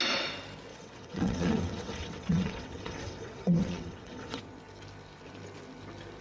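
Wooden spoon stirring a wet mix of minced beef, vegetables and grated tomato in a pot: a few irregular knocks and scrapes of the spoon with soft wet squelching, dying away after about four and a half seconds.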